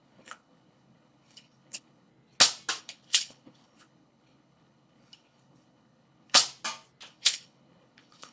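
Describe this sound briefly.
Nerf Elite 2.0 Slyshot single-shot plunger blaster being primed and fired.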